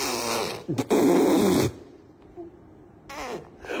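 Raspberries blown with the lips: buzzing lip trills in two bursts of about a second each, a pause, then a shorter one near the end.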